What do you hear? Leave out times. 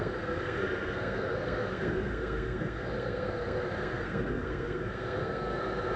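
Honda CBR600 inline-four engine running at highway speed as the bike speeds up, its pitch climbing slowly, with wind and road rush underneath.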